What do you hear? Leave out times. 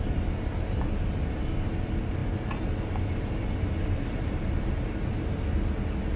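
GE GEnx turbofan engines of a Boeing 787-10 running at takeoff thrust in the initial climb, heard inside the cabin: a steady deep rumble with steady hum tones and a faint high whine over it.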